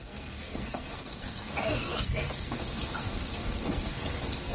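Chopped onions and tomatoes sizzling in a frying pan, with a spatula stirring and scraping through them; one louder scrape about two seconds in.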